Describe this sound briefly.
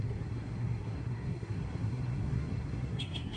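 Motorcycle engines running steadily in street traffic.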